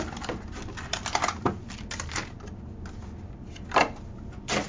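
Hands opening a cardboard trading-card box and handling its foil packs: scattered light clicks, taps and rustles, with two sharper clicks near the end.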